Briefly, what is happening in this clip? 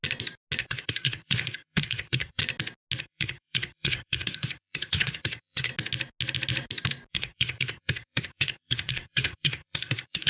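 Computer keyboard typing: a fast, continuous run of key clicks with only brief pauses now and then.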